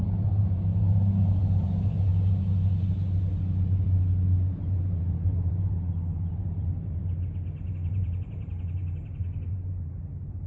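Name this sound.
motor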